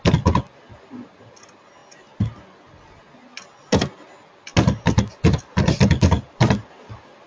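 Computer keyboard typing: a short run of keystrokes just after the start, a couple of single key presses, then a longer run of fast keystrokes in the second half.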